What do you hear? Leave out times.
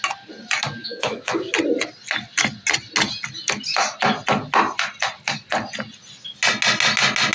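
Metal potato masher repeatedly striking and scraping a steel plate while mashing soaked roti.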